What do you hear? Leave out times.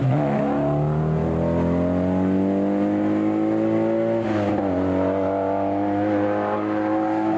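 Historic rally car, a Porsche 911 with its air-cooled flat-six, driven hard up a twisty stage: the engine rises again and again through the revs, each pull broken off by a gear change or a lift for a bend.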